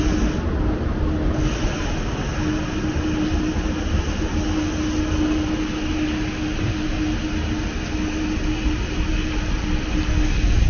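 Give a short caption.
Steady low rumble and hiss of street noise heard from a bicycle.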